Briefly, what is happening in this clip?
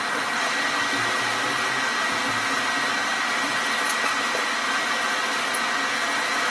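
Steady background whir and hiss with a thin, high, steady whine, like a small fan or motor running throughout.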